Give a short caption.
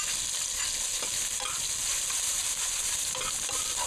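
Small red shrimp frying in hot oil in a stainless steel pot.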